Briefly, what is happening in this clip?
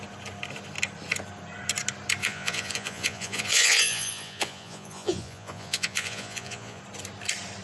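Small metal clicks and clinks from a hand driver working a bolt through a fender washer, coming irregularly.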